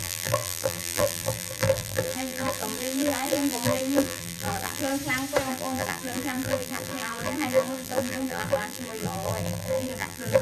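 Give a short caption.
Minced garlic sizzling in hot oil in a nonstick wok, stirred constantly with a spatula that scrapes and taps against the pan many times over.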